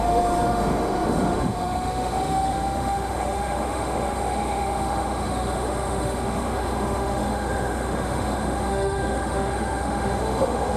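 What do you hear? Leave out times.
A ScotRail Class 380 electric multiple unit pulls out with a steady whine.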